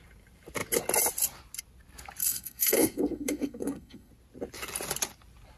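Small metal and plastic items in a tool-chest drawer clinking and rustling as a slim metal tip-cleaner case is picked up and handled. The noise comes in three short bursts of clicks and rattles.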